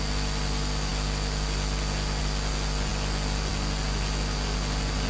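Steady electrical mains hum with an even hiss underneath, a constant buzz that does not change.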